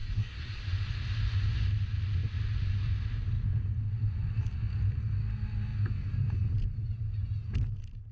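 Subaru Legacy GT's 2.5-litre flat-four engine running hard on a dirt rallycross lap, with a rushing hiss of dirt and wind over it that eases about three and a half seconds in. A sharp knock comes near the end, and the engine noise then drops away.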